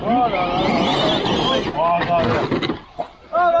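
Men's voices talking and exclaiming, the words not clear, with a short burst of hiss about a second in.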